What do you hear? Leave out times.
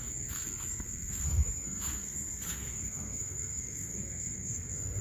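Night insects keeping up a steady high-pitched trill.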